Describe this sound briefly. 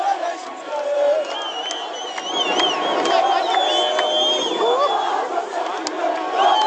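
A large crowd shouting and cheering together, many voices at once.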